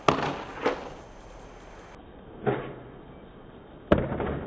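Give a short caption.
Skateboard on concrete during repeated 360 flip attempts.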